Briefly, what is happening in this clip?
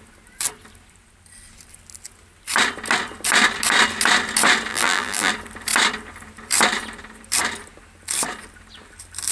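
Cleaver chopping a red onion on a round wooden chopping block. A few separate knocks come first.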